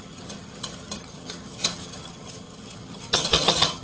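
Sataraš vegetables sizzling in a frying pan as they are stirred with a spoon, with a short burst of spoon scraping and clinking against the pan about three seconds in.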